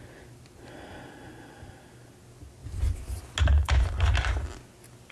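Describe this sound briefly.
Scattered clicks and light knocks of small objects being handled.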